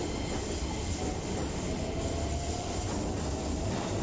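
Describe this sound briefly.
Commuter train in an underground station.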